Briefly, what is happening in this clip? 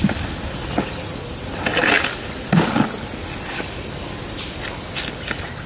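Insects chirring steadily in a high, fast-pulsing drone, as in a forest chorus.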